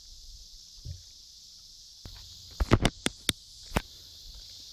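Steady high-pitched drone of insects, broken about three seconds in by a quick run of five or six sharp knocks.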